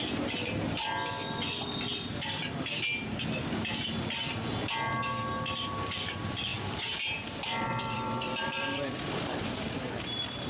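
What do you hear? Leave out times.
Fried rice being stir-fried in a wok: a metal ladle repeatedly scrapes and strikes the pan, and some strikes leave a short ring, over a steady sizzle.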